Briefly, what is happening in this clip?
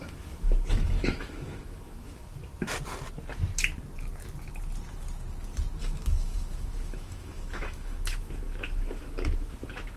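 Close-miked chewing and biting on fried chicken wings, with scattered short crunches.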